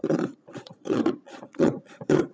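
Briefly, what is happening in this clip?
Scissors cutting through the flaps of a cardboard box.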